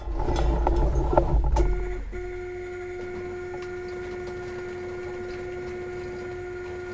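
Overhead electric hoist motor running with a steady, even-pitched whine that starts about one and a half seconds in, after a couple of seconds of knocks and rustling as the hanging part is handled.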